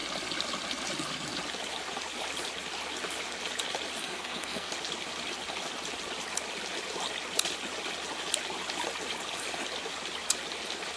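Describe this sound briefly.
Steady sound of running water, like a small stream, with scattered small clicks and taps over it.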